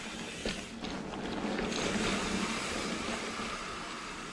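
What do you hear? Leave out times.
A Trek Slash 8 full-suspension mountain bike rolling fast down a dirt trail: a steady rushing rumble from the tyres on dirt, broken by frequent short clicks and rattles from the bike over bumps, louder and softer as the speed changes.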